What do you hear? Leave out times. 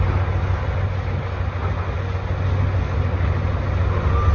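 Heavy diesel truck engine idling with a steady low rumble.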